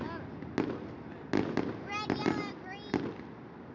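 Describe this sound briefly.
Aerial fireworks display.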